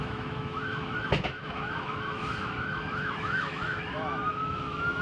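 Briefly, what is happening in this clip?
Emergency vehicle sirens arriving.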